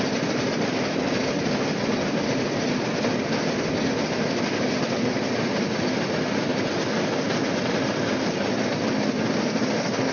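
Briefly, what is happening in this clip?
Steady rolling noise of a rail vehicle running along the track, unchanging throughout.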